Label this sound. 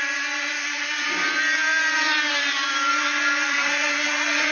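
model aircraft engine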